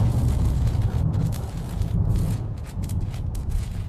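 A deep, heavy rumble with crackling over it that fades gradually and cuts off near the end.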